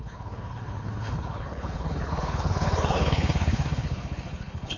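A motor vehicle's engine passing close by on the road, its pulsing growing louder to a peak about three seconds in and then fading. A horn toots right at the end.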